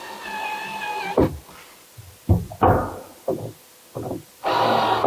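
A few sharp knocks and clunks, about five spread over three seconds with the first the loudest, as a metal pipe clamp is worked tight around a plastic soil stack pipe with a screwdriver.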